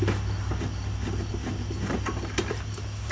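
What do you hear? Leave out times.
Hand screwdriver backing out the screws of a refrigerator's control board housing: scattered light clicks and scrapes.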